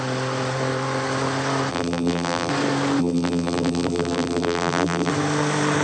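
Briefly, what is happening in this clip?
Outboard motor of an inflatable river boat running steadily under way.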